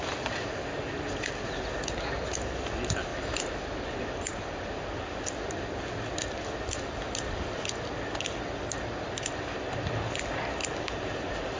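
Hand pruning shears (secateurs) snipping the thin shoots of a young 'Guara' almond tree: about twenty sharp clicks at an uneven pace, one to two a second, with a longer crackling cut near the end.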